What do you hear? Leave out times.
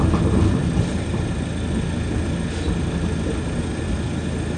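Toronto streetcar, a Bombardier Flexity Outlook, running along the track, heard from inside the car: a steady low rumble of steel wheels on rails with a few sharp knocks.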